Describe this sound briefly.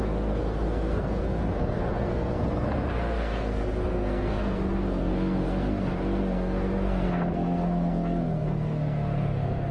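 Polaris RZR Trail S 1000 side-by-side's twin-cylinder engine running under way.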